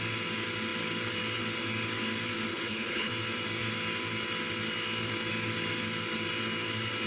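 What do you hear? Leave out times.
CNC milling machine's end mill cutting a metal workpiece: a steady machine whine made of several fixed tones over an even hiss, unchanging throughout.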